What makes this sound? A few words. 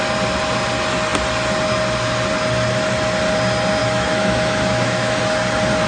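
vacuum cleaner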